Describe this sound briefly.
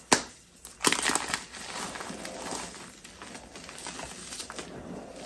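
Reformed gym chalk being crumbled and crushed by hand: dry, powdery crunching with many sharp snaps as the chalk lumps and blocks break apart.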